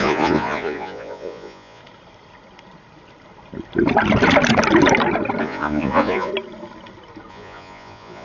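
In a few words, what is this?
scuba bubbles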